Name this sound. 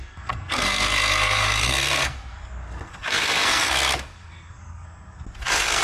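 power drill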